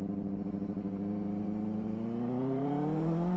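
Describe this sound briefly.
Benelli 600i's inline-four engine running through dual SC Project slip-on exhausts, heard from the rider's seat while riding.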